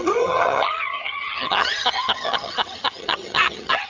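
Laughter: a rapid run of short bursts, about four a second, from about one and a half seconds in, after a few short rising-and-falling cries.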